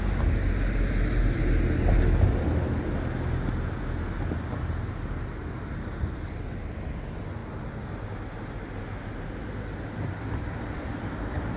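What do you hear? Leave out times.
Road traffic: motor vehicles passing with a low engine hum.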